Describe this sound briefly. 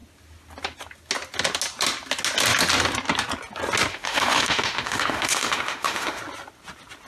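Plastic bag of shredded cheese crinkling as it is handled and shaken out over a baking dish, in irregular rustling bursts.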